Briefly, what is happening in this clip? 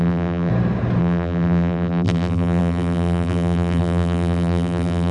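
Steady low hum of a rolled-ice-cream machine's chilled steel plate and its refrigeration unit.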